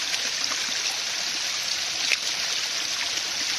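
Small stream running over rocks: a steady rush of water, with a single sharp click about two seconds in.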